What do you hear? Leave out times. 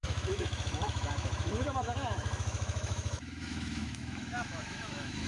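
Dirt bike engine running with a rapid, even beat after a short silence.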